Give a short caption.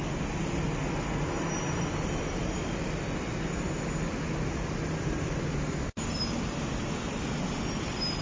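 Steady traffic noise from a busy multi-lane expressway, the combined sound of many cars' engines and tyres.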